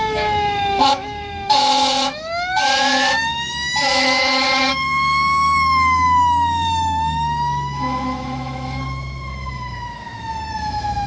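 Fire engine air horns blasting in about six short bursts over a siren that winds up, holds and then slowly winds down. A diesel engine rumbles underneath as the apparatus pulls away.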